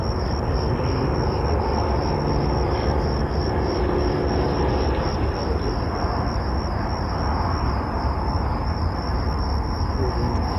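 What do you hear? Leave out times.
Crickets chirping in a steady high trill that runs on without a break, over a low, even background rumble.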